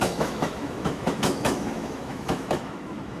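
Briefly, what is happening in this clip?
JR West 223 series electric multiple unit passing close by, its wheels clicking over the rail joints in a long, regular run of clacks that builds up, peaks as the cars go by and fades away as the train leaves.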